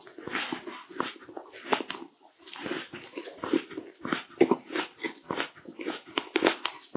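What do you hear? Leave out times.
Close-miked chewing with wet mouth clicks and smacks, irregular and continuous.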